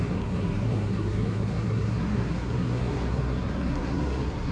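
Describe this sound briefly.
Motor scooter engine running steadily, its pitch rising and falling with the throttle in stop-and-go riding. The engines of jeepneys and other traffic around it are mixed in.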